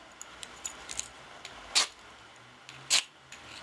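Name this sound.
ball chain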